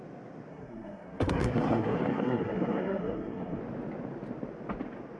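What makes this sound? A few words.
fireworks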